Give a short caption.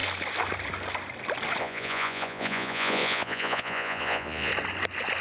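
Water rushing and splashing against the bow of a small sailing dinghy as it drives through choppy waves, with a steady rush of noise and a low rumble of wind on the microphone.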